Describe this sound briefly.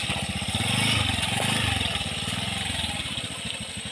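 Small motorbike engine revving in repeated surges that rise and fall, as the bike crawls along a muddy dirt track.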